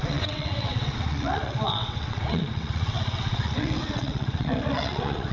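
A trials motorcycle engine idling steadily with a fast, even pulse.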